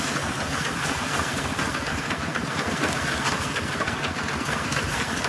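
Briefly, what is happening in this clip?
Single-cylinder diesel engine of a HINOTA two-wheel walking tractor running steadily, the tractor and its sand-laden trailer stuck in a shallow stream.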